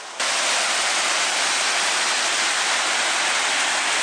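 Small waterfall rushing, a loud, steady sound of falling water that cuts in abruptly about half a second in.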